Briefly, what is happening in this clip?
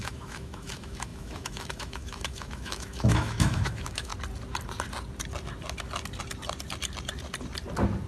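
A golden snub-nosed monkey eating, with faint crunching and chewing, scattered small clicks and a few soft thumps.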